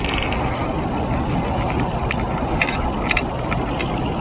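Spinning reel being cranked by hand, its mechanism giving a few scattered light clicks over a steady low rumble.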